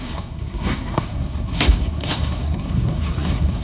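Plastic garbage bags rustling and crinkling as they are handled, with a few short crackles over a steady low hum.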